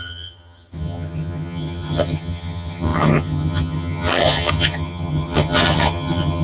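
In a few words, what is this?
metal file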